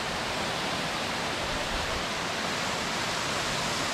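Steady rushing of a tall waterfall, with two brief low bumps about two seconds in.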